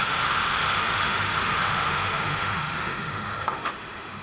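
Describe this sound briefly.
Wheat-flour batter sizzling as it spreads on a hot, oiled frying pan, a steady loud hiss over a low roar.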